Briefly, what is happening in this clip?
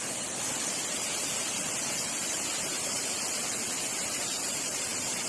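Muddy floodwater rushing and pouring over the edge of a road in a flooded wadi. It makes a steady, unbroken noise of churning white water.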